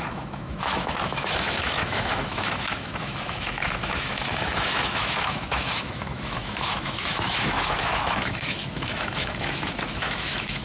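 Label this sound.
paper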